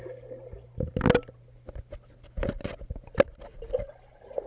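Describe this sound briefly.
Muffled sound picked up by a waterproof action camera underwater in a swimming pool.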